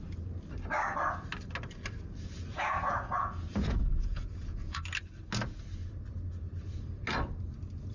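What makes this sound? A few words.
dog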